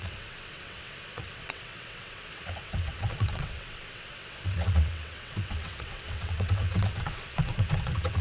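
Typing on a computer keyboard: a few scattered keystrokes at first, then runs of quick keystrokes from about two and a half seconds in.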